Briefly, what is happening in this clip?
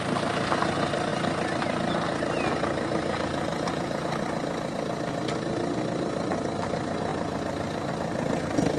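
Motor vehicle engine running steadily: a low hum with a few steady tones, under a general haze of outdoor noise.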